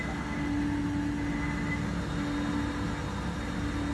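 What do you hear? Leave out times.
Spark-eroding wire-cut machine running while its wire cuts thin brass sheet: a steady mechanical hum and hiss.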